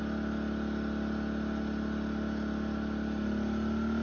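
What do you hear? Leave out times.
A-iPower SUA2000i inverter generator running in eco (idle) mode under a space-heater load.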